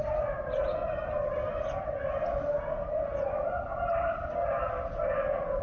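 A pack of beagles baying continuously, several voices overlapping in a wavering chorus. This is the sound of hounds running a rabbit's scent trail.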